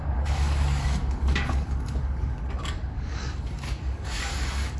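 Window-tint prep on a truck's door glass: several short hissing sprays and rubs of slip solution and a squeegee on the wet glass, the longest about four seconds in, over a steady low hum.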